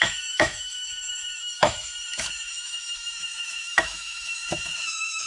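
Wood being chopped by hand with a blade: about six sharp blows at irregular spacing, with lighter taps near the end.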